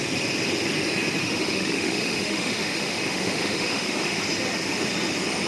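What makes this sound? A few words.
jet engine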